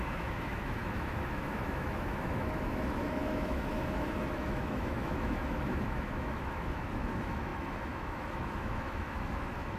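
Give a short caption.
Steady road noise inside a moving car's cabin at highway speed: low tyre and engine rumble with a faint steady hum, unchanging throughout.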